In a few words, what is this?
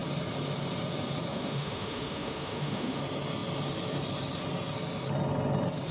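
spray gun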